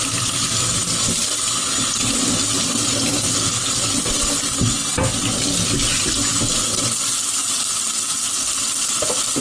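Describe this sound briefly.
Kitchen tap running steadily into a stainless steel sink while a wooden cutting board and a knife are rinsed under the stream. A few sharp knocks and clinks break through the water.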